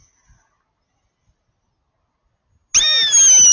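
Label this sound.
fox call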